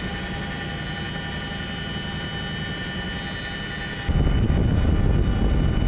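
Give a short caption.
Boeing CH-47 Chinook helicopter running in flight: a heavy low rumble of rotors and engines under several steady high whining tones.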